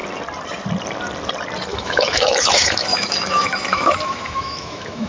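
Thick yam-and-potato curry being poured from a metal wok onto a steel plate: a wet pour and slop of liquid and chunks, loudest for about a second midway.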